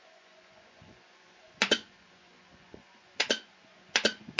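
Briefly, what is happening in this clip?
A wooden mallet knocking wooden filler pieces into the gaps of a log-slice tabletop.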